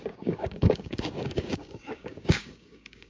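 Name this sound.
knocks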